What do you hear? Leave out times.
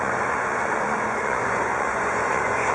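FS D245 diesel shunting locomotive running steadily as it moves slowly along the yard tracks, hauling two electric locomotives.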